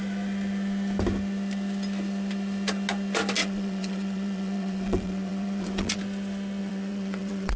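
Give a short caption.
A steady hum inside the streamliner's closed cockpit, broken by scattered clicks and knocks.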